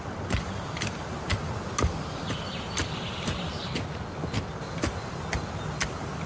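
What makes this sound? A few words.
shovel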